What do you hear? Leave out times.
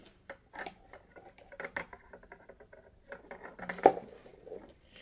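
Small plastic toy pieces being handled and set down on a playset: scattered light taps, clicks and rustles.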